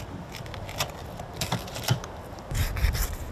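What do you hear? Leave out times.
Fillet knife cutting through a grunt's flesh and along its rib bones: a scattered run of small crackling clicks and scrapes.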